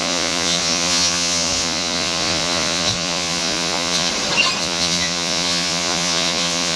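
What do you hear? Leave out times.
Sany SY215C excavator's diesel engine running steadily as the machine works.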